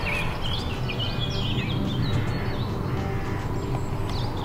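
Small birds chirping and singing in short broken phrases over a steady low background rumble.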